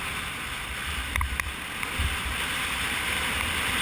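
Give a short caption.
Wind rushing over the microphone of an ATV riding fast on a dirt road, with the quad's engine and tyres running under it; the rush swells and eases in slow waves as speed changes, with scattered sharp ticks of gravel.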